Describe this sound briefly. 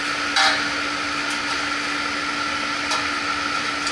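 Metal hand tools clanking and rattling against a galvanized sheet-metal blower housing and blower wheel during a blower motor removal, including a wrench being dropped.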